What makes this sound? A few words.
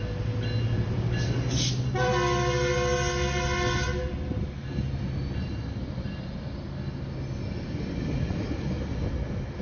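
passenger train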